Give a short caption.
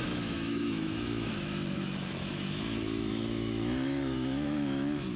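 Motocross dirt bike engine heard from on the bike, revving up and dropping back over and over as it accelerates, shifts and slows along the track.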